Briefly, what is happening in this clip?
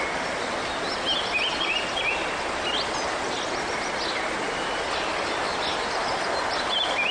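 Mountain stream rushing steadily over rocks in small rapids.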